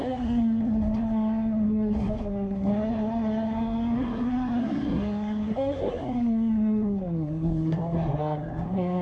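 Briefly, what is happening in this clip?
Rally car engine heard from inside the cabin, driven hard on a stage: the revs climb and drop again and again as the driver accelerates, shifts and brakes.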